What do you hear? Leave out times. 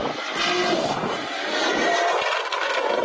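Nissan Silvia S15 drift car with a swapped Toyota 2JZ straight-six, revving hard with its pitch rising and falling as it drifts, rear tyres spinning.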